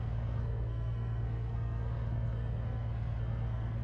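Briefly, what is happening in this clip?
The truck's CAT C15 diesel engine running steadily at low revs, a constant deep hum that neither revs up nor changes pitch.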